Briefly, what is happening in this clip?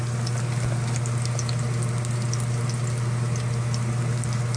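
Battered pork pieces shallow-frying in hot oil in a stainless steel pan: steady sizzling with scattered crackles, over a steady low hum.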